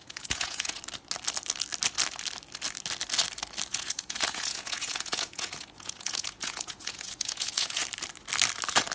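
Foil wrapper of a Panini Adrenalyn XL trading-card pack being torn open and crinkled by hand: a continuous run of crackling and crinkling.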